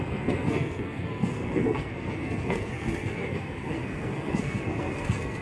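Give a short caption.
ICF passenger coaches rolling past close by as the train pulls out, wheels knocking over rail joints in a steady clatter, with now and then a short wheel squeal.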